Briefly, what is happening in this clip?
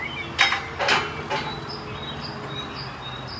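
Diesel engine of a JCB telescopic loader running steadily.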